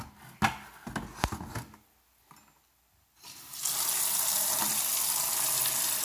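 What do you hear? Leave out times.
A few knocks and clattering.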